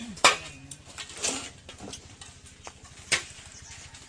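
Steel mason's trowel scraping and tapping cement mortar on concrete hollow blocks, with a sharp knock about half a second in and another near the end.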